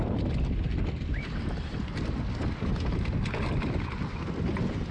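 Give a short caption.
Wind buffeting the microphone in a steady low rumble, with scattered light knocks and slaps as a freshly landed yellow-eye mullet flaps on the pier's timber deck.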